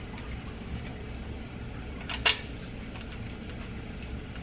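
Steady low hum with a pair of sharp clicks close together about halfway through, from metal parts being handled as the fuel rails are screwed down onto a Chevy Vortec 5.3 intake manifold.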